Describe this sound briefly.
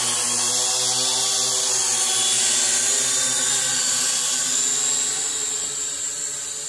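Syma X8W quadcopter's motors and propellers whining.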